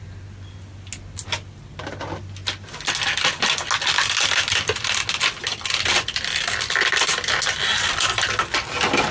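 Tissue paper rustling and crinkling as hands dig through it, starting about three seconds in, a dense run of crackles and small clicks.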